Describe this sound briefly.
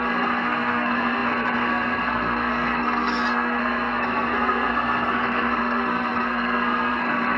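A few sharp clicks.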